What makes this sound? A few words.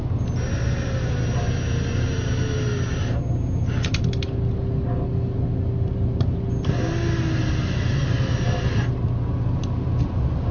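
electric screwdriver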